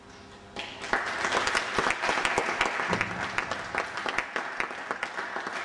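Audience clapping, starting about half a second in and running on as applause for the band.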